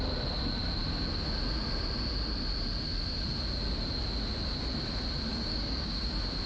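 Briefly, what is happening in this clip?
Vertical wind tunnel running: steady rush of air from its fans, with a high whine that drifts slightly up and down in pitch.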